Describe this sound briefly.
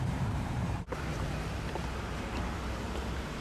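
Steady outdoor street noise: traffic and a low wind rumble, with no speech.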